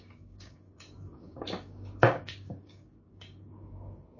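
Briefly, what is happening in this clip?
Close-up eating sounds.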